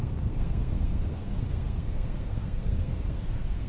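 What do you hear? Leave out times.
Low, rumbling tail of an explosion, heavy in the bass and holding fairly steady after the blast.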